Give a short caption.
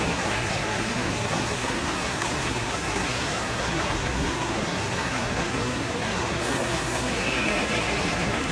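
Steady industrial din of a sugar cane unloading yard: the overhead crane's cane grab at work over running diesel engines, with a low engine hum throughout.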